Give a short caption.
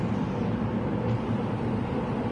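Singapore MRT train running through a tunnel, heard from inside the carriage: a steady rumble with a faint low hum.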